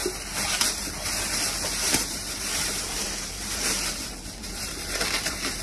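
Plastic wrapping crinkling and rustling as it is handled and pulled off, with a few sharper crackles.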